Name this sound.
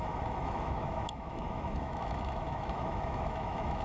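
wind noise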